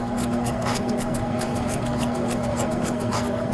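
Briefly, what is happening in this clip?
Thinning shears snipping quickly through a Shih Tzu's long hair behind the ear.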